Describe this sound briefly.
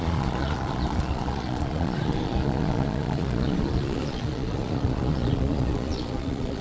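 Road traffic.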